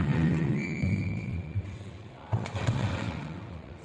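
Badminton rally: sharp racket strikes on the shuttlecock, one near the start and another about two and a half seconds in, echoing in a large hall, with players' footwork on the court and a brief high squeak about a second in.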